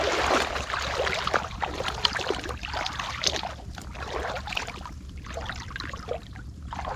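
Lake water splashing and sloshing irregularly as a fishing net is let out into the shallows. The splashes come thick and fast at first and grow sparser in the second half.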